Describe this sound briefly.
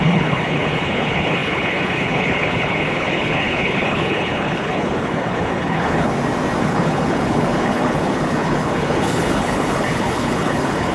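Passenger multiple-unit trains moving slowly through the station platforms, in several short shots, with long, steady, high-pitched squeals.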